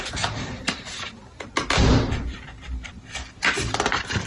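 Pages of a picture book flipped quickly by hand, quiet paper rustling and swishing with a few light clicks, and a soft thump about two seconds in as the book is handled.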